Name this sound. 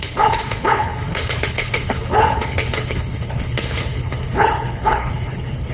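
dog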